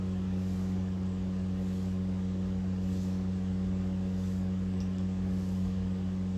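Steady machine hum: one low tone with several higher overtones, holding level and unchanging.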